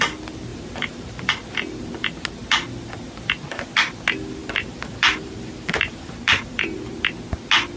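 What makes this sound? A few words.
tapping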